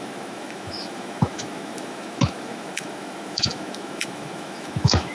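Irregular sharp clicks and light taps, about nine in all, from a computer mouse and keyboard being used, over a faint steady hiss.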